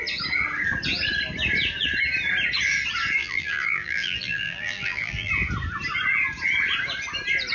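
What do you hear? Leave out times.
White-rumped shamas singing: a dense, unbroken stream of varied, fast-changing whistled phrases and chatter, several caged birds singing over one another.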